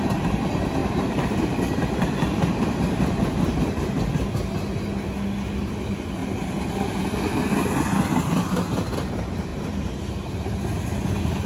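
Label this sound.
freight train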